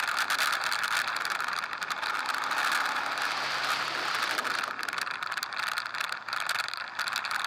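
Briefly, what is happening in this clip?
Motorcycle engine heard from onboard while riding at speed on a track, its revs rising and falling, under a loud steady rush of wind noise.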